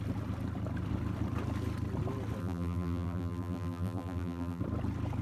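Steady low rumble of an idling boat engine, with water lapping and trickling against the hull.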